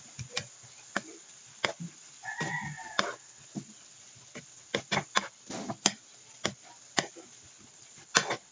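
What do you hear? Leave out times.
Wooden spatula knocking and scraping against a nonstick frying pan while vegetables are stirred and tossed, a run of short irregular clicks.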